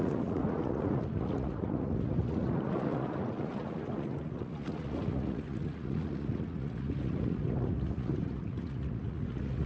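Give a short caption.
Wind buffeting the microphone in gusts over choppy river water lapping, with a low rumble underneath.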